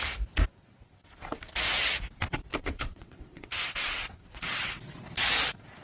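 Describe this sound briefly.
Food being laid onto a flour tortilla on a wooden cutting board: a string of short soft rustles and light taps as pieces such as pickle slices and chopped onion are set down and scattered.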